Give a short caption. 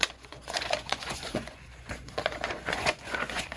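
Manila paper envelope being slit open with a pocket knife and handled: irregular paper tearing, crinkling and rustling.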